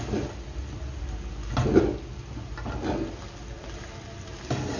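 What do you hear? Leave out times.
Slotted spatula tossing noodles and fried rice in a non-stick kadhai, with a soft sizzle from the hot pan. A few separate scraping strokes.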